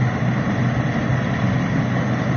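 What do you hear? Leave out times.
Combine harvester running steadily while it cuts a rice crop: a continuous low engine hum with an even mechanical drone over it.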